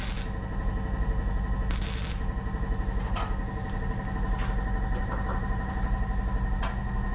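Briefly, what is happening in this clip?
A machine running steadily.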